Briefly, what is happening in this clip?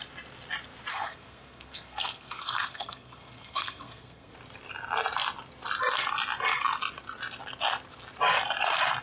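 Doubled-over aluminium foil crinkling in short, irregular crackles as gloved hands fold its sides up tight around a printed circuit board.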